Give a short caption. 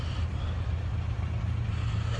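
A 1988 Chevrolet Caprice's carbureted engine idling with a steady low rumble.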